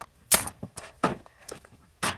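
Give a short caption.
Workshop handling noise: a series of sharp knocks and clacks at irregular intervals as an OSB board and plastic storage bins are shifted and set in place.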